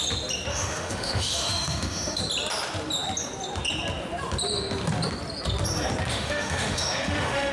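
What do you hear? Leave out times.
Game sounds of an indoor basketball game on a hardwood court: the ball bouncing repeatedly, short high-pitched squeaks of sneakers, and indistinct shouts from players, all echoing in a large gym.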